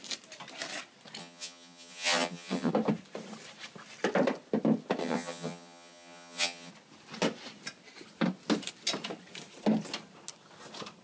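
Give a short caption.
NETGEAR GIRARE GN15 snow chain being handled and fitted around a car tyre: irregular clinks, rattles and clicks of its links and fittings, some sharper than others.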